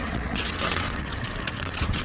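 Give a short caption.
Brown paper bag crinkling and rustling in several bursts as hands unfold it from around a toasted pastry.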